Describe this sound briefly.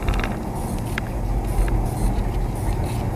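A car driving, its road and engine noise heard from a dash camera inside the car.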